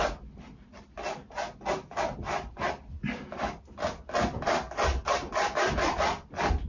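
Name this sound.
palette knife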